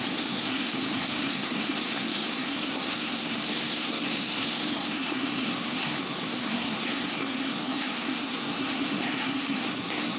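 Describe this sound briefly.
Oyster blade steak sizzling steadily as it fries.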